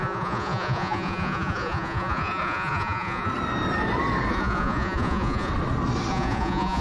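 Outdoor background noise: a steady low rumble that grows louder about four seconds in, with faint distant voices rising and falling in pitch.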